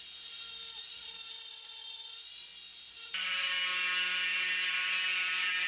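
Dremel 4000 rotary tool running at high speed through its flex shaft, a tapered carving burr grinding into wood: a steady, high-pitched whine. About three and a half seconds in, the whine changes abruptly to a duller one.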